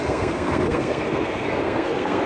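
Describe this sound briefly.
Sea surf washing in over a flat sandy beach, a steady rush of breaking waves, with wind buffeting the microphone.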